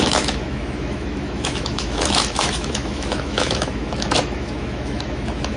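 Snack bag of popcorn crinkling in the hands as it is cut open with scissors and pulled apart, in a few irregular bursts of rustling.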